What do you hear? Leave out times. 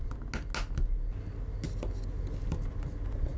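Irregular sharp clicks and taps of Samsung Galaxy S24 internal parts being set into the phone's frame and connectors snapped into place by hand, a few louder snaps among lighter ticks.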